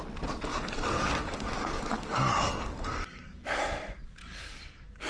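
A man out of breath after a hard ride, letting out a loud sigh-like exhale about two and a half seconds in, then panting heavily, about one breath every 0.7 seconds. A rushing noise fills the first three seconds and fades as the panting starts.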